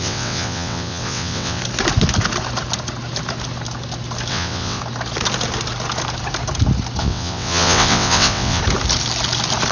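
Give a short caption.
A flock of feral pigeons cooing and flapping their wings as they crowd in to feed.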